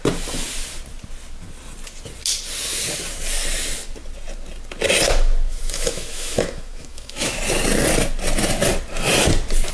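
A blade slicing through the packing tape along a cardboard case's seam, with tearing and scraping strokes and a sharp click about two and a half seconds in. The cutting gets louder and more continuous in the second half.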